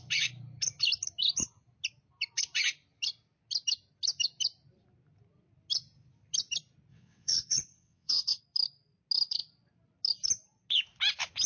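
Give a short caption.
Caged long-tailed shrike (cendet) singing.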